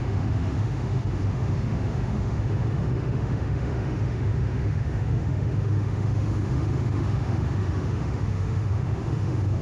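Road traffic passing: cars, a van and motor scooters going by, a steady mix of engine and tyre noise.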